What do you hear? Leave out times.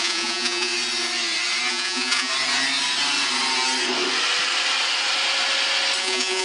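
Angle grinder cutting through the sheet-metal back panel of a microwave oven. The motor's pitch dips and recovers as the disc bites into the metal.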